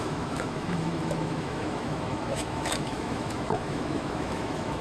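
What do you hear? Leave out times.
Heavy cleaver cutting raw whole chickens on a round wooden chopping block: irregular sharp chops and knocks of the blade on the wood, over steady background noise.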